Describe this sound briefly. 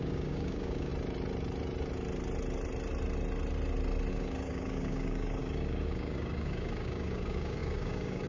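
Two-stage snowblower's petrol engine running steadily under load as it cuts through deep snow and throws it from the chute.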